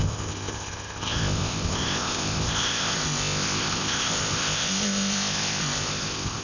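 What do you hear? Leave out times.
Tuned Seat Ibiza TDI turbodiesel engine being revved while parked, its pitch climbing and falling again and again, about a dozen times.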